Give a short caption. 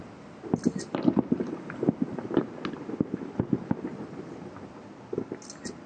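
Aerial fireworks shells bursting in quick, irregular succession, heard from about two miles away, so the bangs come through dull and low.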